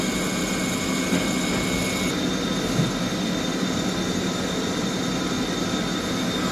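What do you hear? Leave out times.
STK sample roaster's hot-air blower running steadily with a low hum as the roast starts and hot air comes up through the chamber.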